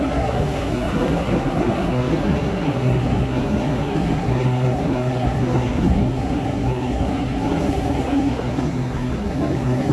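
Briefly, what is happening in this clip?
Sydney Trains double-deck electric train pulling out of an underground platform.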